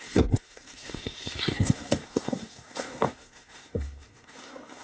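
Handling noise of a phone being moved about and bumped: an irregular string of knocks, scrapes and rustles, the loudest knock about half a second in.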